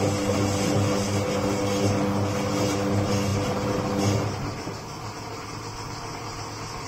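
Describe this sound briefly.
Castor C314 front-loading washing machine on a heavy cotton wash.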